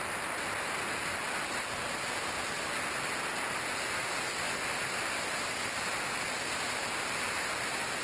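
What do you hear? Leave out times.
Steady rushing wind and propeller noise on a camera riding a radio-controlled plane in flight. A faint steady motor hum runs underneath.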